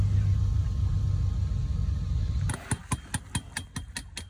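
Steady low rumble of a sailboat under way through the water. About two and a half seconds in it gives way to a rapid, even clicking, about five clicks a second.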